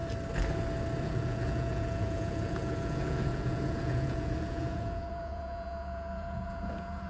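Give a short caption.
BÄR 1500 kg hydraulic truck tail lift running with a steady whine and hum as its platform folds down from upright to level.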